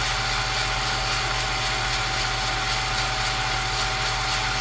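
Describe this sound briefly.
Steady low hum and hiss with a faint constant high whine, the noise floor of an old silent 16mm film's transfer to tape.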